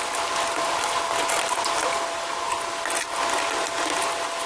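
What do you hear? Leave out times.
X-Acto knife cutting and scraping through stretched canvas: faint scattered scratches and small clicks.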